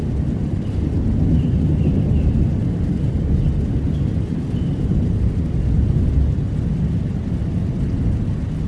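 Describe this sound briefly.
Heavy rain falling steadily.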